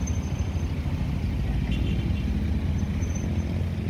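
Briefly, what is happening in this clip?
Wind buffeting the microphone: a steady, fluttering low rumble.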